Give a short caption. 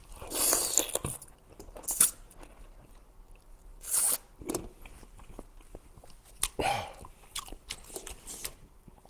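Close-up eating sounds of soy-sauce marinated raw crab: crunching and biting into the shell, with chewing, in a dense run of sharp clicks and crackles.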